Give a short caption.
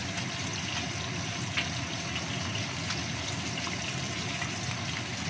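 Salmon steaks sizzling steadily in hot oil in a wok, with a few sharp ticks.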